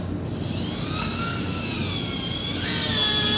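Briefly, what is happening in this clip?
Hobby servo motors in a 3D-printed robot arm whining as they drive the joints.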